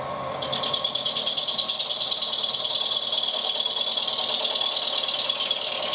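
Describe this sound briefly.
Turret milling machine running, its cutter taking a flat on a brass hex held in the vise.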